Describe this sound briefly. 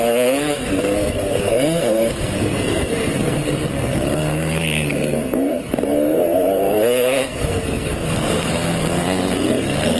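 Motocross bike engine revving hard under the rider, its pitch climbing and dropping again and again as it accelerates and backs off, heard from a helmet-mounted camera.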